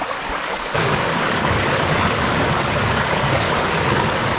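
Small forest creek babbling over little waterfalls: a steady rush of running water that gets louder about a second in.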